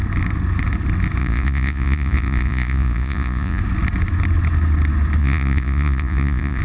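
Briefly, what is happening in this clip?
Polaris RZR side-by-side's engine running steadily under way, with road noise.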